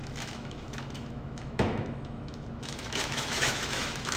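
A disposable plastic piping bag crinkling and rustling as caramel is scraped into it from a stainless steel bowl with a spatula. A single sharp knock comes about two seconds in, and the crinkling is densest near the end. A steady low hum runs underneath.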